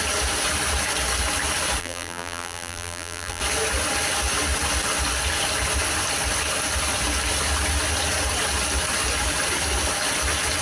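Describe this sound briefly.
Grated potato fritters deep-frying in hot oil in a frying pan: a steady bubbling sizzle.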